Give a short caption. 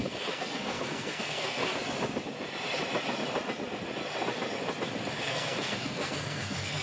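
An EH200 electric locomotive approaches and passes close by.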